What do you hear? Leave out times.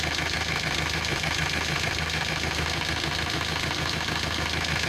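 Ford Transit mk7 2.2 TDCi four-cylinder diesel engine running with a persistent knock.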